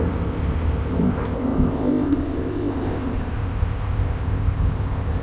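A passing engine hum whose pitch rises slightly, holds, then drops away about two and a half seconds in, over a steady low rumble.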